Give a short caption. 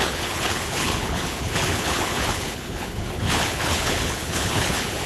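Heavy rain and gusting wind from a severe thunderstorm with winds over 60 mph, beating on a sailboat's clear vinyl enclosure. It is a loud, dense rush that swells and eases with each gust, with wind buffeting the microphone.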